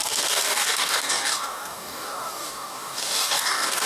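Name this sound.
birds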